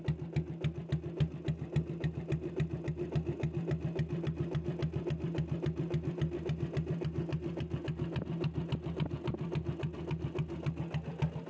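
Diesel Royal Enfield Bullet's single-cylinder diesel engine, a converted water-pump engine, idling steadily with an even beat of exhaust pulses from the silencer.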